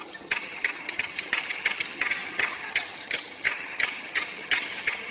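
A few people clapping, a ragged run of claps at about three a second that slows toward the end.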